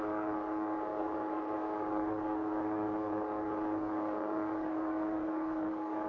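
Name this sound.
ship siren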